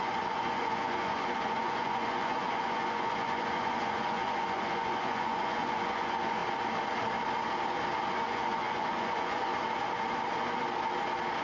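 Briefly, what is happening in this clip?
Small benchtop metal lathe running steadily with a high-pitched whine while its tool takes a cut along a mild steel round bar, heating the cut.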